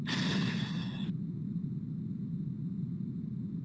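A single breath-like rush of air into the microphone, lasting about a second near the start, then a steady low background hiss from the open microphone.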